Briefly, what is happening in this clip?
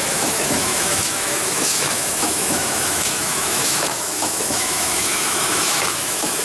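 Automatic UV screen printing machine for plastic rulers running.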